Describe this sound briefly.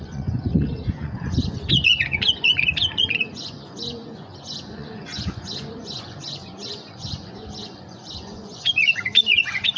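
Bulbuls calling.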